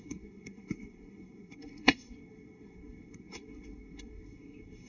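Plastic Lego bricks clicking and tapping as a built model is handled on a tabletop, with one sharp knock about two seconds in.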